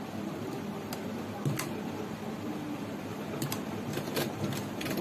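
Sewing machine stitching slowly through fabric: a couple of sharp clicks about one and a half seconds in, then a run of needle clicks that grows denser in the second half.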